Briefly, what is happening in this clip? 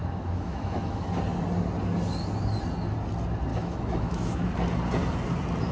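New Jersey Transit train of double-deck coaches, hauled by an electric locomotive, rolling past along the platform. A steady rumble of steel wheels on rail with scattered clicks.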